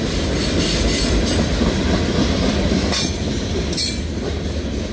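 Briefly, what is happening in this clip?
Freight train of tank cars rolling past close by: a steady, loud rumble of steel wheels on rail.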